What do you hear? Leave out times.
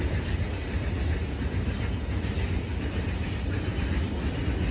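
Long freight train of covered goods wagons rolling past close by: steady, loud noise of wheels running over the rails.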